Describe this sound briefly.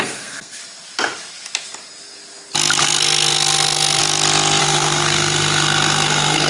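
Clicking and rattling of aluminium coffee capsules being handled and a capsule machine being loaded.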